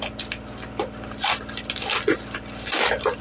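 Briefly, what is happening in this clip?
Plastic parcel packaging being opened and handled: scattered small crackles and crinkles.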